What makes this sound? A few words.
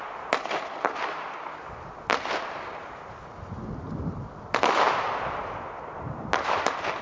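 fireworks cake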